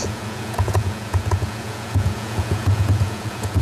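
Typing on a computer keyboard: irregular keystroke clicks and taps as a short chat message is typed out.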